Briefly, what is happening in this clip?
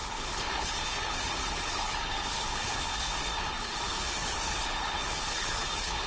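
Aerosol spray-paint can hissing in long passes, with several brief breaks between them, as yellow paint is sprayed onto plastic panels.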